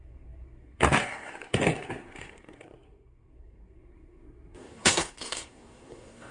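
A wooden spring-loaded mousetrap snapping shut against a tabletop with a sharp crack about half a second in, followed by a few smaller knocks and rattles. Another loud crack with a short rattle comes about four and a half seconds in.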